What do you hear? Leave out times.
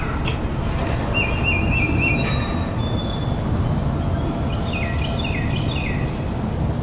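Songbirds calling over a low, steady background rumble.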